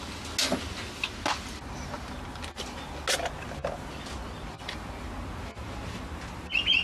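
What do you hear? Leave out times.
Scattered light clicks and knocks of a knife being handled and slid into a leather sheath.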